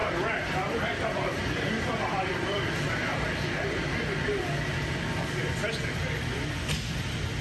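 Steel doors of a large powder-coating oven being swung shut, ending in two sharp metallic clacks about a second apart near the end. Under it, a steady low rumble and indistinct voices.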